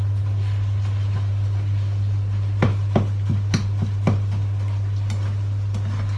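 Spatula stirring minced pork in a non-stick frying pan, with a quick run of about six sharp knocks of the spatula against the pan between about two and a half and four seconds in. A steady low hum runs underneath.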